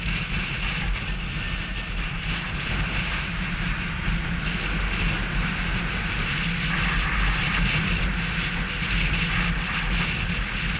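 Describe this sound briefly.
Steady on-board riding noise from a motorcycle cruising along a road: engine drone mixed with wind rushing over the camera's microphone.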